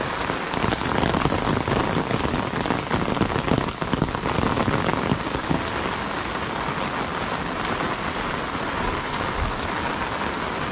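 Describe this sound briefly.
Heavy rain falling steadily on the road and plants, a dense hiss shot through with sharp drop impacts close by on an umbrella overhead.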